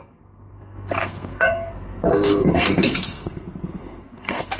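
Steel brake drum and hub parts clanking and clinking as the drum is worked loose and lifted off. There is a brief ringing metallic note about one and a half seconds in, and a louder clatter just after two seconds.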